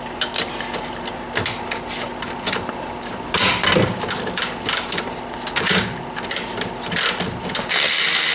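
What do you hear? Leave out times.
Metal tools clicking and knocking against the brake caliper as its guide screws are worked loose.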